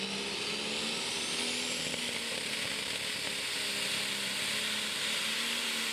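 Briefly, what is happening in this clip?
Turbocharged Super/Pro Stock pulling tractor engine run up at the line, its pitch climbing slowly under a rising whine.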